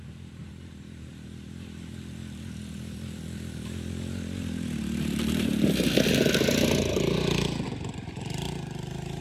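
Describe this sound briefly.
Riding mower powered by a 109 cc single-cylinder four-stroke dirt bike engine, running steadily as it drives across snow.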